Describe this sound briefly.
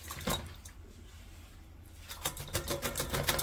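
A kakariki bathing in a stainless steel water bowl in its cage: scattered splashes and wing flutters.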